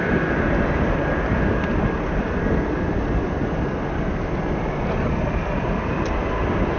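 Boeing C-17A Globemaster III's four Pratt & Whitney F117 turbofan engines running at low taxi power: a steady jet rumble with a faint high whine.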